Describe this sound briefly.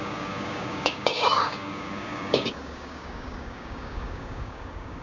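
Busy kitchen noise.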